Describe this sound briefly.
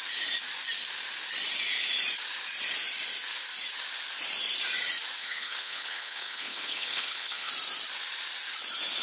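Angle grinder cutting into a stainless-steel exhaust pipe. It starts suddenly, and its loud whine dips and recovers as the disc bites the metal.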